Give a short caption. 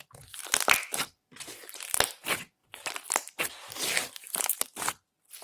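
Thick clay-mixed slime being squeezed, folded and pressed by hand, giving dense crackling and popping.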